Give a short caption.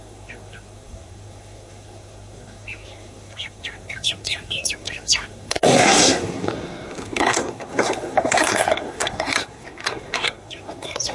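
Birds chirping.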